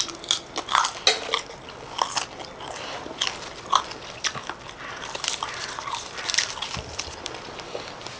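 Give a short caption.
Close-up crunching of a person biting and chewing crisp raw vegetables: a run of sharp, crackly crunches.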